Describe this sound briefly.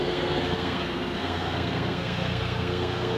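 A steady engine drone, a few held tones over a continuous rush of noise.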